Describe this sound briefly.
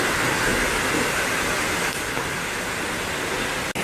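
Small waterfall pouring into a rock pool: a steady rush of falling water.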